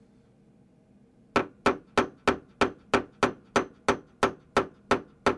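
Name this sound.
tack hammer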